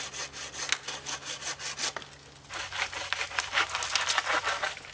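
Hand saw cutting through dead wood in quick back-and-forth strokes. The strokes break off about two seconds in and start again about half a second later.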